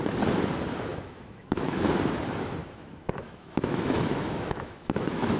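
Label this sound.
fireworks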